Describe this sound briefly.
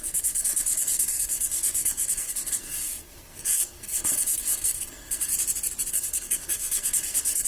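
Sharpie chisel-tip permanent marker drawing on paper.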